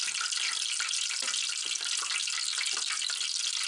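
Flour-coated chicken frying in about an inch of hot oil in a deep fry pan: a steady sizzle, crackling and popping throughout.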